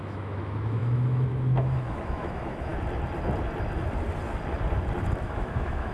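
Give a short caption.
Wind buffeting the microphone and water rushing around racing sailboats in rough seas.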